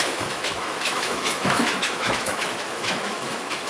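Bed-bug detection dog sniffing and breathing as it searches, a string of short, faint snuffs.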